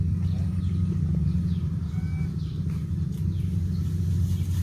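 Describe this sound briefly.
Steady low drone of a distant rice combine harvester's engine, with a few short, faint bird chirps over it.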